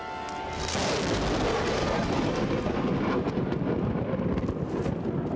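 A close lightning strike: a sudden thunderclap about a second in, followed by a continuous rumble.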